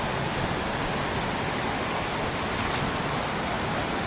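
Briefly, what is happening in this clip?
Floodwater rushing steadily over a low concrete weir, an even roar of noise with no distinct tones.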